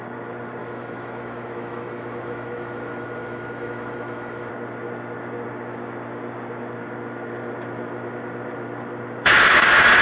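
Metal lathe running steadily, its motor and gears giving a constant hum with a few steady tones, with the boring tool in the rifle barrel's breech. Near the end a much louder burst of hiss cuts in suddenly and lasts about two seconds.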